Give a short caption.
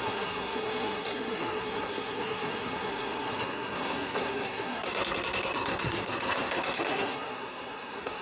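Construction machinery.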